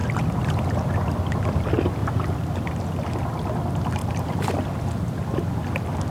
Bd Champlain, Québec, QC, Canada - Port of Quebec City
Recorded with a technica BP4025 audio microphone and an H4n recorder [mono]. Foggy day. Boats can be heard nearby.
28 October 2019, 12:55